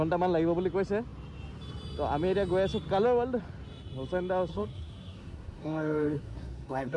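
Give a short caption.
Mostly speech: a voice talking in several stretches, over the steady noise of street traffic.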